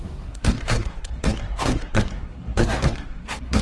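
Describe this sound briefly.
Handgun gunfire: about a dozen shots in quick, uneven succession, each with a short ringing tail.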